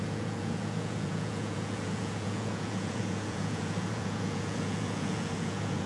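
Piper PA-28 light aircraft's piston engine and propeller, heard inside the cabin as a steady drone with rushing airflow noise, unchanging in pitch and level.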